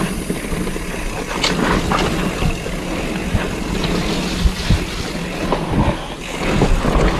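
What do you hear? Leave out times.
Mountain bike ridden fast down a dirt singletrack: tyres rolling over dirt and roots with a steady low rumble, and scattered sharp knocks and rattles from the bike over bumps.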